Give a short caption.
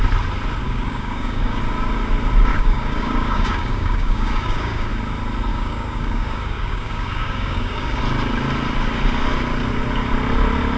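Motorcycle engine running steadily while riding, with a heavy, uneven low rumble underneath.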